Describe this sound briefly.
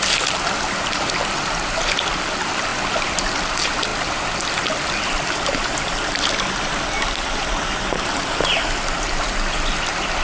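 Water flowing and trickling steadily over a concrete lip in a flood-canal culvert.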